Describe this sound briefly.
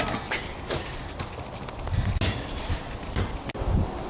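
Basketball being shot and bounced: irregular sharp knocks and dull thumps against the hoop and the ground.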